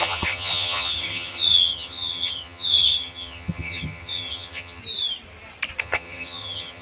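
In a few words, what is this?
birds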